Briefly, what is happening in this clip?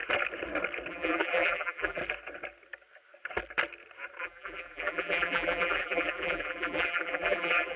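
Mountain bike descending a rough dirt forest trail: steady rattle of chain and frame with tyre noise on dirt and stones, broken by sharp knocks over bumps.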